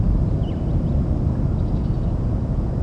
Rio Grande, Albuquerque, NM, USA - Always Live Your Dreams
El bosque en Rio Grande accessed via Rio Grande Nature Center. Recording title taken from black marker graffiti on bench: "Always Live Your Dreams." Recorded on Tascam DR-100MKII, edited for levels on Audacity.